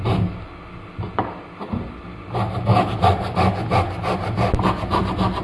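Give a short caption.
Orange peel being zested on a small metal hand grater held against a wooden cutting board: quick rasping strokes in short runs, with brief pauses between runs.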